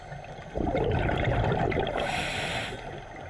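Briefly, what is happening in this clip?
Scuba diver breathing through a regulator underwater.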